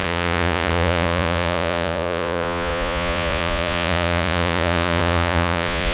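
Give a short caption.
ZMR-frame FPV racing quadcopter's motors and propellers whining, the pitch wavering up and down with the throttle, with wind buffeting the onboard camera's microphone.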